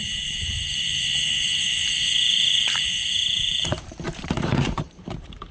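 A steady, high-pitched trilling chorus of night creatures in the paddy, which cuts off abruptly about four seconds in. A few sharp knocks and rustles follow, the loudest just after the trilling stops.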